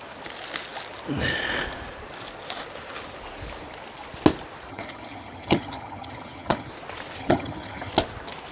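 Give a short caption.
Machete chopping into the fibrous husk of a sprouted coconut.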